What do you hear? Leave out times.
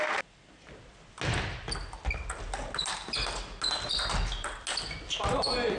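Table tennis rallies.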